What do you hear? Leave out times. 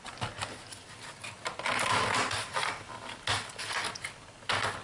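Plastic clips of an ASUS F551C laptop's case snapping loose as a plastic pry pick is worked along the seam.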